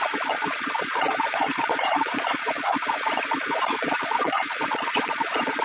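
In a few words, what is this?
air fryer basket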